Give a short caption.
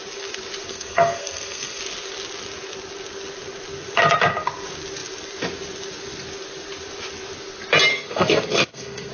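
Rice-flour batter sizzling faintly in a hot, oiled nonstick frying pan, with a few sharp knocks of ladle and pan.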